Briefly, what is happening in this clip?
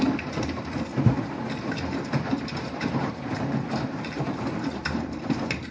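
Beko WTK104121W front-loading washing machine in its main wash: the drum turns over a half load of wet laundry, with water sloshing and splashing and an uneven, surging wash noise.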